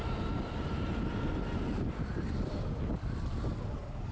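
Heavy wind rush on the microphone of a stock Sur Ron X electric dirt bike being ridden at race speed. A thin, high whine from the bike's electric motor runs through the first couple of seconds, then fades into the wind.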